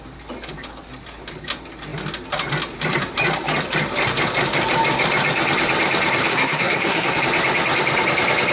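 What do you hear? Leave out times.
Ricoma multi-needle embroidery machine stitching chunky chenille yarn with a rapid, rattling run of needle strokes.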